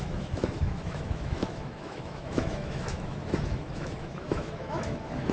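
Footsteps on a polished hard floor, shoes clicking at an unhurried walking pace, over a steady low background rumble.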